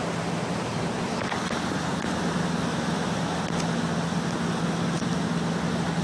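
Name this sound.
background hum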